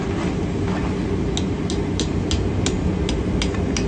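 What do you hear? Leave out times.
Hammer blows on a red-hot bar of garage-door spring steel held in tongs on the anvil, shaping the loop handle of an awl.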